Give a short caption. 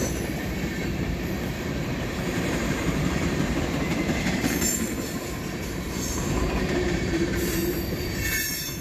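A freight train's cars rolling past at close range: a steady rumble of steel wheels on rail with clacking over the rail joints.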